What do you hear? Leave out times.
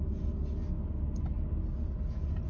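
Steady low rumble of a car's engine and tyres, heard from inside the cabin while driving slowly in queued traffic.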